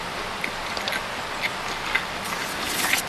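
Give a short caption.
Close-up chewing of pizza.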